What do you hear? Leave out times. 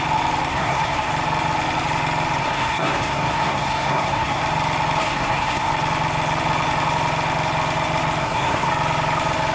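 Wilesco D20 toy steam engine running steadily under steam.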